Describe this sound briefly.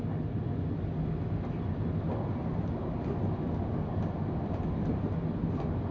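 Electric train running along the track, heard from inside the driver's cab.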